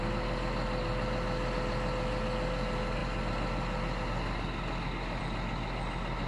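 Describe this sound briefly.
Crane truck's engine running steadily at constant speed while the crane works a load.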